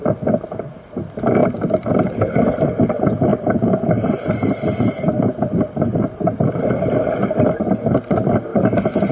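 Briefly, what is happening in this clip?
Underwater recording of a scuba diver breathing through a regulator.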